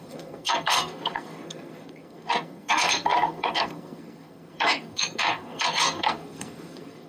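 Wrench tightening the axle nuts on an e-bike's rear hub motor: irregular groups of short metallic clicks and clanks with brief pauses between them.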